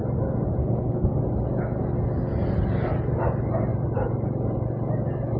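Steady running noise of a vehicle travelling along a road: an even low engine hum mixed with wind and road noise. A few short, higher sounds break through around the middle.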